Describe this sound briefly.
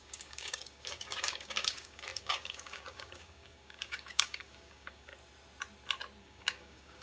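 Foil wrapper of a block of cream cheese crinkling as it is peeled back by hand, in short irregular crackles and clicks.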